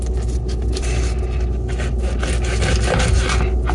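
Raw whole chicken being handled and cut apart on a plastic cutting board with gloved hands: soft rubbing and small taps and tearing sounds, with a brief cluster of clicks about three seconds in.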